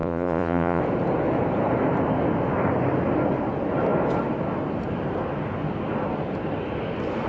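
Boeing 767-200 freighter's twin turbofan engines: a steady, loud rush of jet noise as the aircraft passes low on approach with its landing gear extended, easing slightly in the last few seconds.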